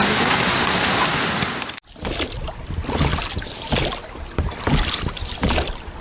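Steady wind hiss on the microphone for about two seconds, then an inflatable boat being rowed: irregular knocks and splashes of the oars working the water.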